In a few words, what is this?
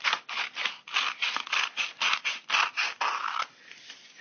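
scissors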